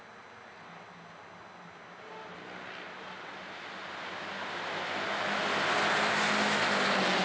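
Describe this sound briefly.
Škoda Octavia Cup race cars running past in a pack at high revs, several engines overlapping and growing louder as they approach.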